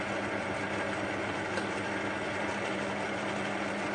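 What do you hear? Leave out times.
Metal lathe running steadily, its motor and gears giving an even hum, while a number two centre drill is fed into hard stainless steel held in the chuck.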